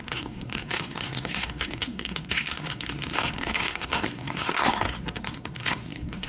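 Foil wrapper of a trading card retail pack crinkling and tearing as the pack is opened and handled, a dense run of crackles that peaks about five seconds in and dies away near the end.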